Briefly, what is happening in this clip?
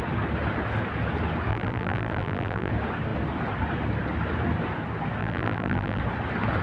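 Steady wind buffeting the microphone, a low rumble over a soft outdoor hiss.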